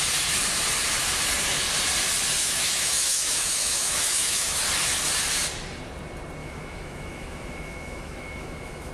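Victorian Railways R class 4-6-4 steam locomotive R707 blowing off steam in a loud, steady hiss that cuts off suddenly about five and a half seconds in. A quieter steady rumble with a faint, thin steady tone remains after it.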